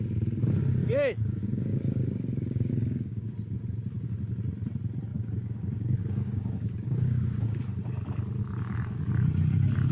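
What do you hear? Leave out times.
Underbone motorcycle engine revving hard under load, its pitch rising and falling with the throttle as it climbs a steep dirt hill.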